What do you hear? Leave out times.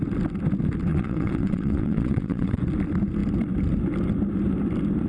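Steady, muffled rolling rumble of a mountain bike being ridden over gravel and dirt roads, with wind on the bike-mounted camera's microphone.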